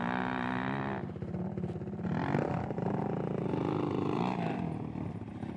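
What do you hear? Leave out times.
Quad ATV engines revving, pitch rising and falling as the riders power up and across a sand hill.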